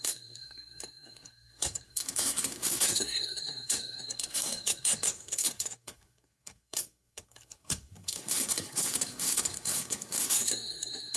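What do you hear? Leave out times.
1920s Monroe hand-cranked mechanical calculator worked through a long division by repeated subtraction: the crank is turned again and again, with clattering gear and ratchet clicks in bursts and pauses between them, some clicks leaving a short metallic ring.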